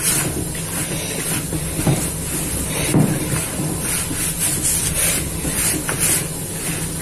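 Gloved hands rubbing and kneading crumbly flour-and-ghee sablé dough in a plastic bowl: soft, repeated scrunching and rustling. A single sharp knock comes about three seconds in, over a low steady hum.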